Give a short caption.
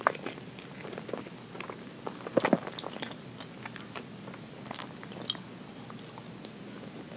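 Close-miked chewing and mouth sounds of eating chocolate roll cake: soft, wet smacks and irregular small clicks, with no talking.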